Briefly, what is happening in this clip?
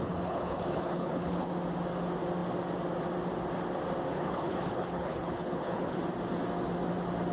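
Metro train standing at the platform with its equipment running: a steady low drone over constant noise.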